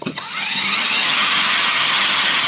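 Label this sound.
electric motor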